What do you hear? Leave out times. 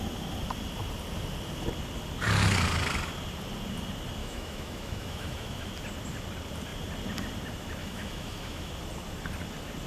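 A horse snorting.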